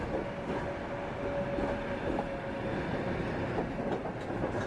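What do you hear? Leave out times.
Passenger carriages rolling past at low speed as the train pulls out of the station, wheels clicking over the rail joints.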